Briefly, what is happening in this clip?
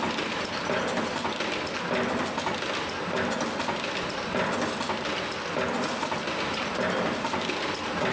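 Dimter ProfiPress high-frequency gluing press line running: a steady, dense clatter of many small metallic clicks from the machine's feed and rollers.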